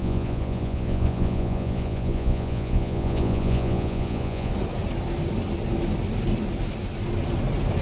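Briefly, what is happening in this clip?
A thunderstorm.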